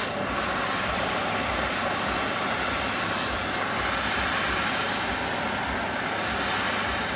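Handheld MAP gas torch burning with a steady hiss of flame, heating the outer rim of a rubber suspension bush in a lower control arm to break its glued seal so it will press out.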